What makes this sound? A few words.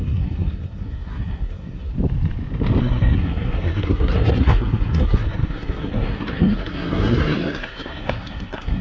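dirt bike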